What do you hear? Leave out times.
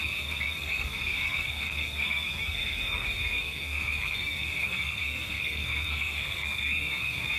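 A steady high-pitched chorus of calling animals: a continuous fast trilling at two pitches with no breaks. Faint low knocks and rustles sit underneath.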